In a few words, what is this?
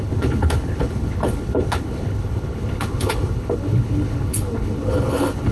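turtle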